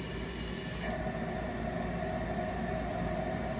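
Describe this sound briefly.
Spray gun of a stain-removal spotting machine hissing out a fine mist onto silk in on-and-off bursts, over the steady drone of the machine's motor.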